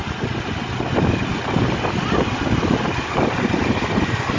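Motorcycle riding along a road: the engine running under a rush of wind and road noise on the microphone.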